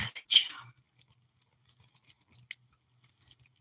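Two short breathy mouth noises close to the microphone in the first second, then near silence with a few faint scattered ticks.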